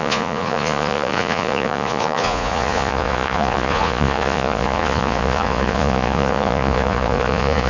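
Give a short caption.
Steady drone of a diesel trawler underway, with water and wind noise and a few short sharp knocks.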